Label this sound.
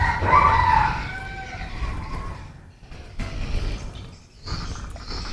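rooster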